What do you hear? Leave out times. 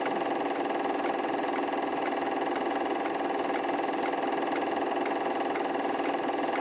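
A steady mechanical hum made of several held tones, unchanging in level and pitch throughout.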